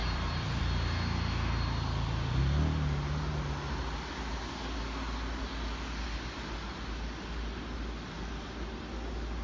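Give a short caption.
Engines of a Boeing 777-200ER, its two Rolls-Royce Trent 800 turbofans, running at taxi power as the airliner rolls past.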